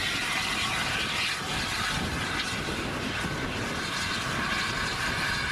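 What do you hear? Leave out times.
BR Standard Class 8 Pacific steam locomotive 71000 Duke of Gloucester moving slowly away, with a loud, steady hiss and no clear exhaust beat.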